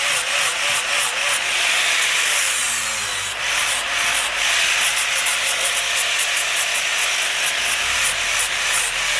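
Handheld electric sander working over carved pine wood, a steady abrasive hiss in quick repeated passes that eases briefly about three seconds in.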